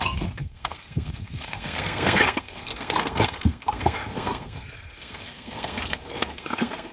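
Pieces of scrap iron clanking and rattling together in a half-full sack as it is shifted, a run of irregular knocks with the loudest clatter near the end.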